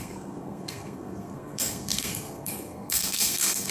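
Small plastic parts and batteries being handled as batteries are fitted into a plastic battery compartment: a few sharp clicks about two seconds in, then a quick run of clicking and crinkling near the end.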